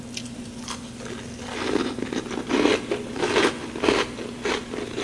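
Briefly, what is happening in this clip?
Close-miked crunching and chewing of frozen frost chunks.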